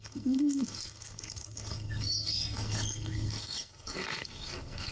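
Clear plastic parts bag crinkling and rustling as it is handled and opened, with small metal T-slot nuts clinking inside it.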